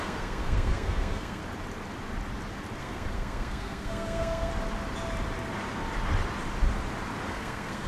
duisburg-bruckhausen - soundscape thyssen kaiser-wilhelm-strasse